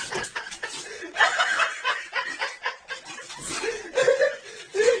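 A person laughing in short bursts of snickering and chuckling, with the laughter growing stronger near the end.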